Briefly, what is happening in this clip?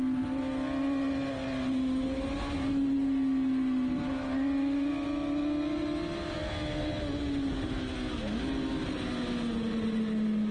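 Suzuki GSX-R1000's inline-four engine at track speed over wind rush.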